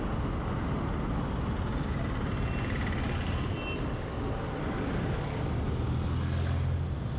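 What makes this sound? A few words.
motorcycle riding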